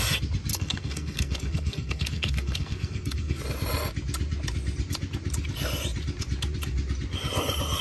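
Eating sounds: a person slurping and sucking at a large cooked bone, with small mouth-smacking clicks and four short slurps a couple of seconds apart. A steady low rumble runs underneath.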